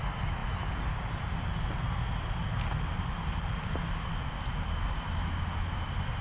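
Insects droning steadily in several high, even tones, with a short falling chirp repeating every second or so, over a low rumble on the microphone.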